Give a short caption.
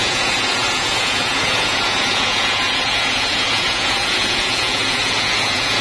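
Band sawmill running steadily as its blade cuts lengthwise through a teak log.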